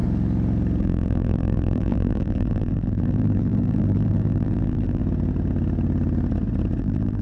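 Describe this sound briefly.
Triumph Scrambler 1200 XC's 1200 cc parallel-twin engine running while riding in traffic, its pitch rising and falling with the throttle, with a few short breaks in its note.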